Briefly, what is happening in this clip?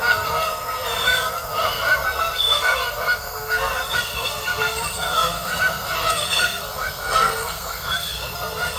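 A dense flock of waterfowl calling continuously, many short calls overlapping into an unbroken chatter.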